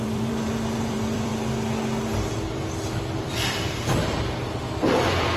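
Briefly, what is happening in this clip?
KraussMaffei 1600-8000 MC injection moulding machine running with a steady hum and two held tones.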